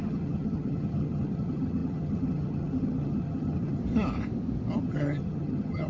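Steady road and engine rumble heard inside a vehicle's cabin while driving at highway speed. A few words are spoken about four seconds in.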